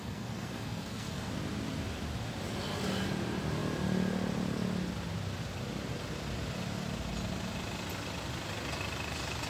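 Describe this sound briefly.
Busy road traffic close by: cars, vans and motorcycles passing with engines running and tyres on the road, a steady rumble.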